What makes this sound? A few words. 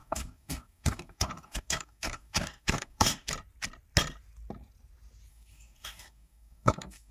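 mortar and pestle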